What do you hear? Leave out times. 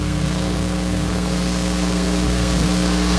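Steady electrical mains hum, a low drone with a stack of even overtones, over a faint hiss.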